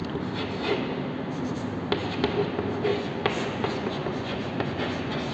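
Chalk writing on a chalkboard: scratching strokes with several short, sharp taps as the chalk meets the board.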